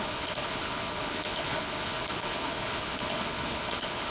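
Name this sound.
computer mouse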